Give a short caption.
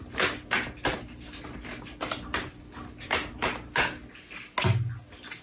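Tarot cards being handled over a wooden table: an irregular string of crisp card clicks and snaps as cards are shuffled and pulled from the deck.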